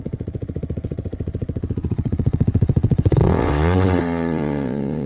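Yamaha R15 v3's single-cylinder engine breathing through an Akrapovic aftermarket exhaust with its dB killer fitted. It idles with an even, fast putter that slowly quickens, then is revved about three seconds in, the pitch climbing and falling back, and revved again near the end.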